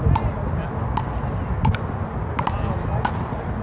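Frescobol paddles hitting a ball back and forth in a rally: six sharp knocks, about one and a half a second.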